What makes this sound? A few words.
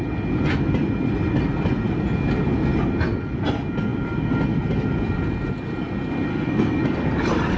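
freight train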